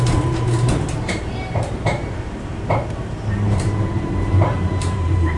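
Inside a Class 230 D-Train car (converted D Stock) standing at a station with doors open: a steady low hum from the underfloor diesel generator sets idling. A scatter of sharp clicks and knocks runs through it.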